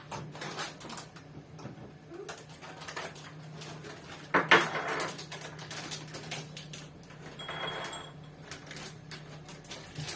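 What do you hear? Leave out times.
Kitchenware clattering: cups, dishes and spoons being handled.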